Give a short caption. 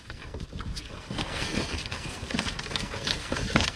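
Water splashing and sloshing against a fishing kayak's hull, with knocks and rustling on the boat.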